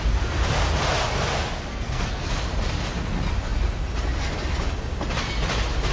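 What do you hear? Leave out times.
Freight train cars rolling past at close range.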